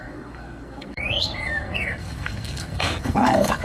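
Dogs playing: a high-pitched dog whine that rises and then falls about a second in, followed by louder, rougher dog noises near the end.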